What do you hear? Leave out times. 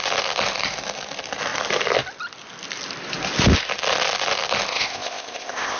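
A felled pine giving a few sharp cracks from its hinge wood.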